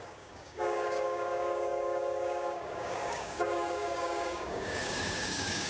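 Amtrak passenger train's horn sounding the grade-crossing signal in four blasts: long, long, short, long. The last blast is a little lower in pitch. The rumble and clatter of the train going by rises under the horn from about four and a half seconds in.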